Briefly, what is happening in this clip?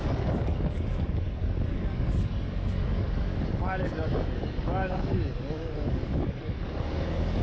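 Honda PCX 125 scooter's single-cylinder engine running under way, mixed with heavy wind rush and buffeting on the microphone.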